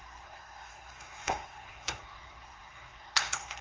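Tarot cards being handled and a card laid onto the spread: a few faint isolated clicks, then a quick cluster of louder card snaps and taps near the end.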